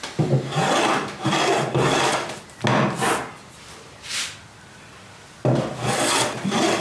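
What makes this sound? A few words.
woodworking hand tool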